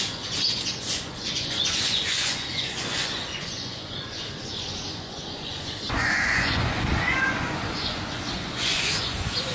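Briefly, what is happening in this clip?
Outdoor background picked up by a phone's microphone, with crows cawing and scattered sharp clicks.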